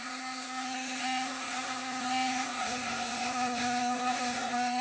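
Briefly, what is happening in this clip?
Handheld rotary tool with a cut-off disc spinning up with a rising whine, running at steady high speed while grinding away a small plastic tablet button.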